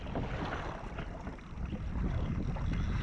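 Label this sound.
wind noise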